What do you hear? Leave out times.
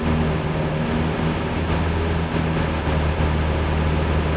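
Cessna Skyhawk's piston engine and propeller running steadily in cruise, heard from inside the cockpit: a loud, even drone with a steady low hum.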